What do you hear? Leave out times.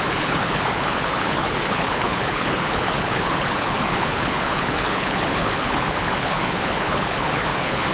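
Steady, even hiss with no pitch or rhythm, with a few faint, brief high chirps.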